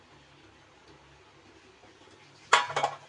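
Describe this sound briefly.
Metal kitchenware clattering.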